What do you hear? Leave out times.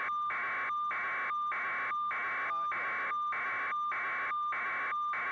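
Radio-link static.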